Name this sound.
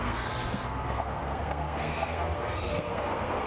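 outdoor ambience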